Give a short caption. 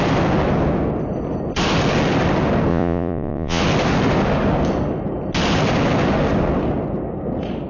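Desert Eagle .357 Magnum pistol firing in an indoor range: a quick string of shots.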